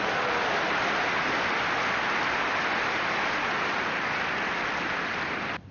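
Arena crowd applauding after a point, a steady dense clapping that cuts off suddenly near the end.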